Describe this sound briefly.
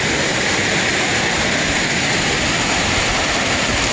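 Creek water rushing steadily over rocks and around a stranded pickup's wheel.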